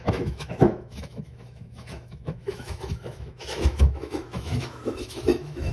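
New click-together floor planks being slid across an old wooden floor and pressed into place by hand: wood rubbing and scraping, with several knocks and a heavier thump about four seconds in.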